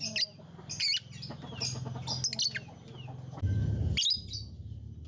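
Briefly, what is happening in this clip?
A caged lovebird calling.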